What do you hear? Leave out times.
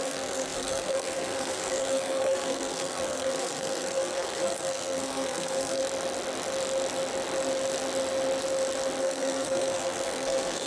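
Robotic CO2 arc welding with Panasonic Active TAWERS active wire feed control, at around 180 amps: a steady, even hiss with a constant mid-pitched hum running under it.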